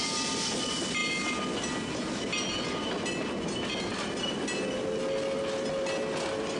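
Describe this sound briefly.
Columbia River Belt Line #7 'Skookum', a 2-6-6-2T steam locomotive, blowing its chime whistle for a grade crossing in two long blasts, with the crossing-signal bell clanging steadily.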